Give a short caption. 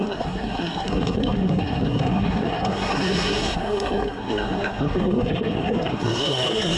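Scuba regulator breathing heard underwater.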